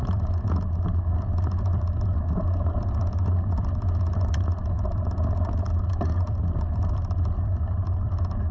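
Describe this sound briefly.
Steady low wind rumble on the microphone while riding a mountain bike, with faint crunching and ticking from tyres rolling over a gravel track.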